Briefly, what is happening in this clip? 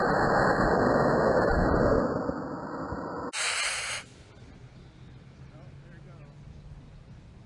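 Model rocket launch.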